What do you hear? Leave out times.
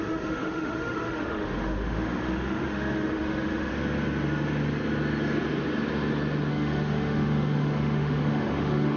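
Two coupled V/Line VLocity diesel multiple units pulling out of the platform and passing close by.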